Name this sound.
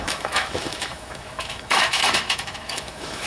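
dishes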